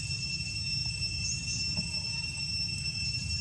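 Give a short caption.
Steady high-pitched drone of insects.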